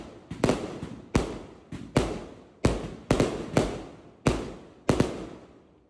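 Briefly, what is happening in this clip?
JSE 399 multi-shot fireworks cake (399 shots, 0.8 to 1.5 inch tubes) firing.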